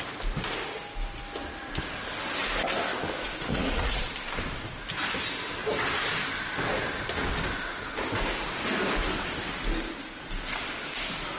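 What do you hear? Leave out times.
Footsteps, rustling and scattered knocks of several people moving about on a wooden floor.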